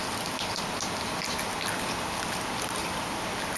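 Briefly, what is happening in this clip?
Ragdoll cat eating crushed dry food softened with hot water from a stainless steel bowl.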